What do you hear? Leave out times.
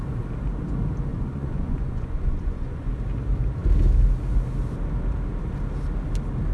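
A Toyota Auris Hybrid driving, heard from inside the cabin: a steady low rumble of the car on the road.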